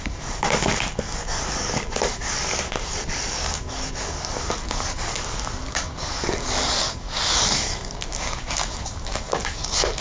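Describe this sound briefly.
Diamond painting canvas and its plastic cover film crinkling and crackling as it is rolled up and handled, with many scattered sharp clicks and pops.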